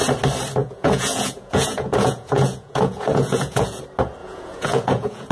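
Green scouring sponge scrubbing wet plastic with detergent: quick, irregular rasping strokes, a few a second, easing off briefly around three and a half seconds in.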